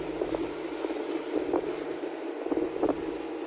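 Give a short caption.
Sea water rushing and splashing against the hull of a boat under way in choppy waves, with wind buffeting the microphone.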